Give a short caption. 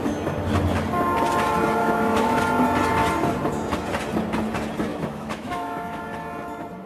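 A train horn sounding three long chord-like blasts, over wheels clattering on the rail joints.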